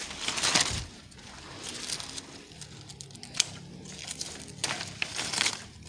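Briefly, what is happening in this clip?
Grapevine leaves and canes rustling as they are handled and pulled, broken by a few sharp snips of hand pruning shears cutting the canes.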